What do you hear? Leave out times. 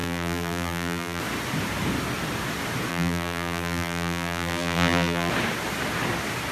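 Heavy tropical downpour hissing steadily, with thunder rumbling over it.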